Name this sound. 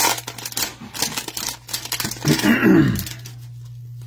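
card pack wrapper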